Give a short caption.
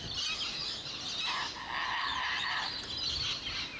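A chorus of frogs and birds calling continuously.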